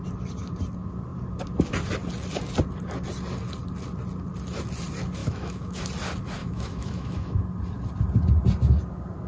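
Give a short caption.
A cat's paws thumping and scrabbling on a rug as it pounces and bats at a feather wand toy: scattered soft thumps and short scrapes.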